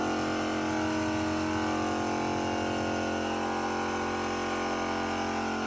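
Pressure washer running steadily: an unchanging motor-and-pump hum under the hiss of the water jet.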